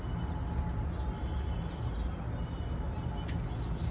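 Small birds chirping in short falling notes, several a second, over a steady low rumble.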